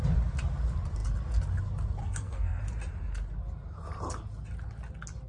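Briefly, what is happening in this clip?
Eating sounds from people eating momos: scattered small clicks and mouth noises of chewing over a low steady rumble.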